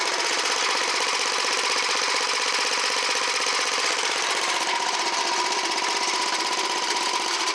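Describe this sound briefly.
Wheel Horse garden tractor engine running steadily.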